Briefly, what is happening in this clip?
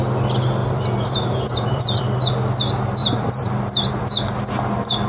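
Common chiffchaff singing.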